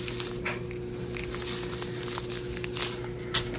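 Clear plastic bag of round diamond painting drills being handled and squeezed: the plastic crinkles lightly and the drills shift and click against each other inside, with two sharper clicks near the end. A steady low hum runs underneath.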